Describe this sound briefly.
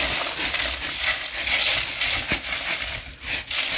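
Dry leaves and grass crunching and rustling underfoot in a quick, irregular crackle.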